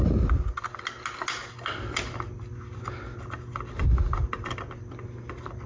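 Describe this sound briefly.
Plastic filter cover being pressed and fitted by hand onto a Hydro-Gear ZT-3400 transaxle housing: scattered light clicks and knocks of plastic against the housing, with a few dull thumps.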